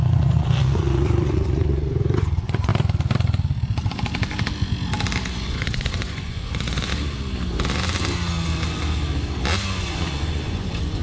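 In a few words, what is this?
motorcycle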